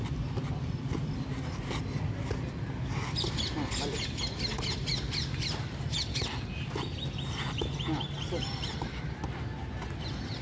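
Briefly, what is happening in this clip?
Boxing gloves striking focus pads in scattered single smacks, over a steady low background rumble.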